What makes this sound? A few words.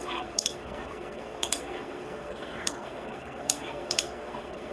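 clicks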